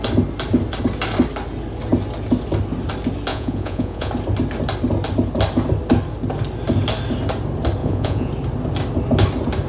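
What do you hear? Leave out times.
Wire whisk clicking rapidly against a stainless steel bowl as a thick egg-white and coconut-flour batter is whisked.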